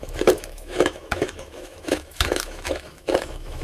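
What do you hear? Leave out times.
Close-up crunching and chewing of powdery frost ice, bitten off in chunks.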